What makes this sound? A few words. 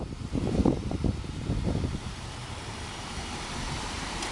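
car engine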